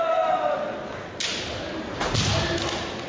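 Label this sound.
kendo match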